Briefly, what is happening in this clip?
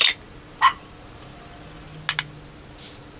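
A few short, sharp clicks and taps of makeup tools and containers being handled.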